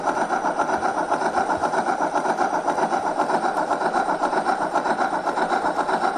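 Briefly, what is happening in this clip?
Steam-locomotive sound from the ESU LokSound 5 XL sound decoder in a Gauge 1 model of the DR class 52, played through the model's loudspeaker as it runs under load with a coach.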